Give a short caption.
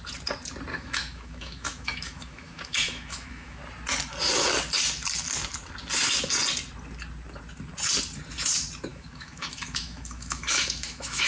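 Eating boiled blue crab.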